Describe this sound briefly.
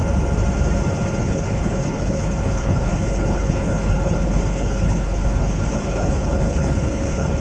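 Steady in-flight drone of a Zeppelin NT airship, heard inside the cabin. It is the airship's piston engines and propellers: an even deep rumble with a couple of steady hum tones above it.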